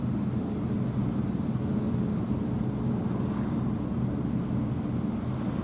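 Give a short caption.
Wind on the microphone and small waves at the shoreline, over a steady low drone of a boat's engine.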